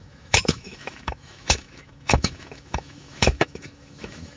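Firewood being chopped into kindling: a blade striking a short block of wood held upright on a wooden base. About six sharp, loud chopping knocks, roughly a second apart and somewhat irregular, with a few fainter taps between them.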